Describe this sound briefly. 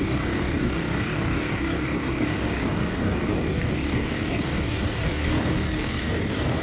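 Motorcycle engine running steadily as the bike rides along, heard close up from the pillion seat.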